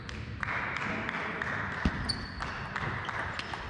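Table tennis balls clicking sharply off bats and tables at irregular intervals in a sports hall, over a steady hiss that starts about half a second in.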